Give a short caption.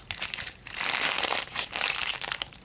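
Clear slime packed with flat purple shell-shaped pieces being squeezed and pressed by hand.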